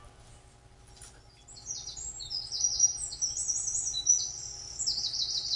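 A small bird chirping in a fast run of high notes, ending in a quick repeated trill, faint against quiet room tone.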